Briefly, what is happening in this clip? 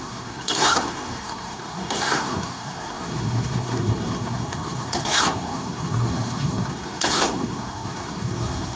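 Instant noodles sizzling in a wok over a gas burner.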